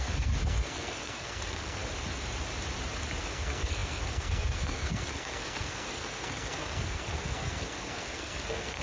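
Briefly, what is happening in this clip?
Steady rain falling, an even hiss of drops. Several brief low rumbles rise under it through the stretch.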